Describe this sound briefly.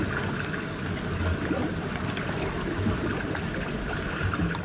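Water trickling and lapping against the side of a small boat, a steady wash with small irregular splashes and ticks.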